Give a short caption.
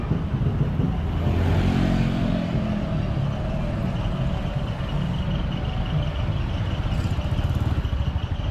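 Roadside traffic of jeepneys, cars and motorcycles running with a steady low rumble.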